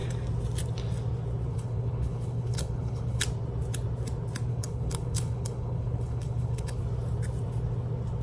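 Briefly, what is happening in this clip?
Teeth of a small plastic comb scratching a dry, flaking scalp between braids: a rapid run of fine scrapes and clicks.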